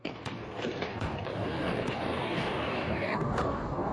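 Skateboard wheels rolling on an asphalt court, with a string of sharp clacks from the board, and a louder pop about three and a half seconds in as the skater ollies.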